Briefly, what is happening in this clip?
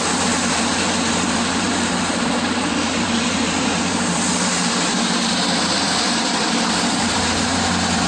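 Steady drone of a Megabus coach, engine and ventilation running together, heard from inside the cabin.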